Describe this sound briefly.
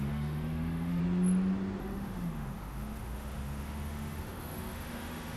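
Sports cars driving off and accelerating past, one after another.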